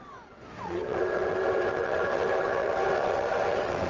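Steam locomotive whistle blowing one long, steady chord of several notes at once. It starts about a second in and is held for about three seconds.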